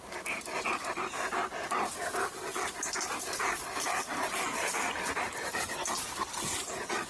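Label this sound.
dog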